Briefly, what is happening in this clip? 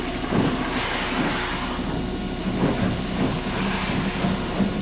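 Train sounds: a locomotive and its carriages running.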